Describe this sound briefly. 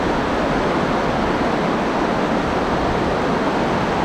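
Steady rush of fast-flowing river water, an even noise with no breaks.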